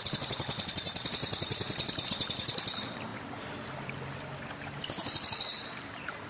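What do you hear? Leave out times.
Caged cililin songbird from Sumatra singing loud, high-pitched rapid trills in bursts. A long trill opens and another closes the stretch, with two short ones between, over a steady background hiss.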